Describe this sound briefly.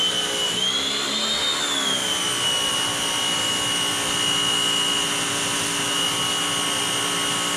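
Electric pressure washer motor running steadily while blasting a water spray, with a high-pitched whine.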